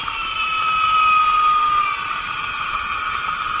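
Underwater ambience picked up through a camera housing: a steady hiss with a thin high whine that slides a little lower in pitch.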